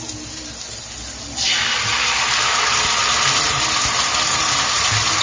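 Canned sardines in sauce tipped into a hot pan of sautéed garlic and onion, setting off a hissing sizzle that jumps up about one and a half seconds in and then holds steady.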